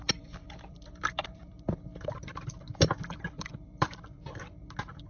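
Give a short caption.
Kitchen prep handling sounds: sharp knocks and clicks of eggs being cracked into a ceramic bowl and jars and utensils set down and picked up.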